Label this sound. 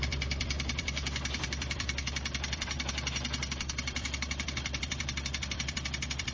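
drill rig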